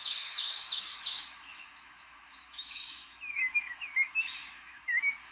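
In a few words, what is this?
songbird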